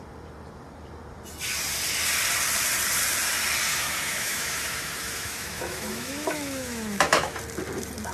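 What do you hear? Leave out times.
Whisk and ladle clinking against a metal pot as bánh xèo batter is stirred.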